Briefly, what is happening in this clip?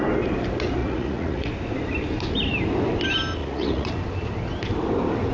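Slow, evenly spaced clicks of a tomb guard's metal-tapped shoes striking the stone plaza as he marches, with birds chirping over an outdoor hush.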